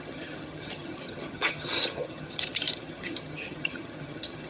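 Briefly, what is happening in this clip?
Close-up eating sounds from a meal of river snails in their shells with rice, eaten by hand: a handful of short, sharp clicks and smacks spaced out over the quiet.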